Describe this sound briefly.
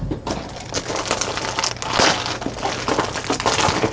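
Trading-card packaging being handled: plastic wrapper crinkling and rustling among small clicks.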